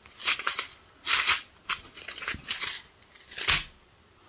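Small clear plastic bag of square diamond-painting drills crinkling as it is handled, with the drills shifting inside: about five short rustles, the loudest near the end.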